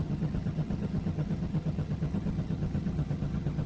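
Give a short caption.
Steady low hum that holds unchanged throughout, with nothing else heard: noise on the soundtrack of an old camcorder tape rather than a sound of the scene.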